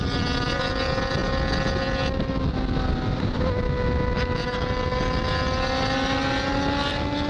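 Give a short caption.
Yamaha XJ6's inline-four engine running hard at speed through an open, de-baffled exhaust, its pitch climbing steadily as the bike accelerates and dipping briefly a few times before rising again, with wind rushing past.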